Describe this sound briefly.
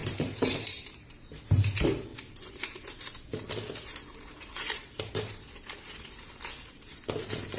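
Steel claw hammer tapping over and over on a fired-clay (terracotta) piggy bank, chipping the clay shell until it cracks open. Sharp taps come in quick runs.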